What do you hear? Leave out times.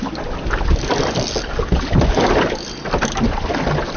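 Wind buffeting the microphone over sea water slapping against the hull of a small wooden boat, uneven and gusty.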